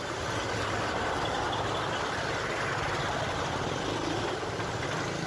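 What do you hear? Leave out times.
Street traffic.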